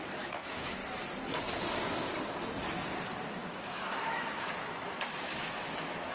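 Ice hockey play in an indoor rink: a steady wash of arena noise with skate blades scraping the ice and a few sharp clacks of sticks and puck.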